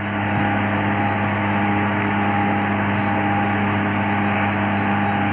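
Electric tattoo machine buzzing steadily at an even pitch, with a low drone and overtones.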